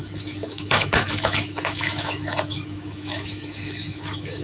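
Small objects being handled: a few sharp clicks and knocks about a second in, then faint scattered rustling over a low steady hum.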